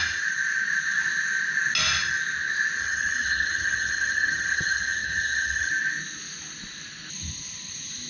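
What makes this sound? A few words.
insects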